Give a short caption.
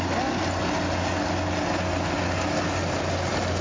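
Tracked rice combine harvester running steadily as it cuts standing rice: a constant deep engine hum with an even, steady tone above it.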